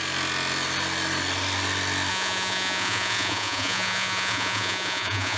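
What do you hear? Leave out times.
A cordless drill boring into exhaust gasket sheet.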